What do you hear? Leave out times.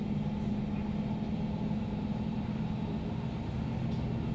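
Inside a moving Kawasaki Heavy Industries C151 metro car: steady rumble of wheels on rail under the hum of its GTO-VVVF traction motors.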